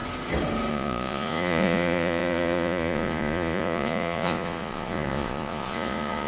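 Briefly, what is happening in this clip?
Hydraulic metal-swarf briquetting press running.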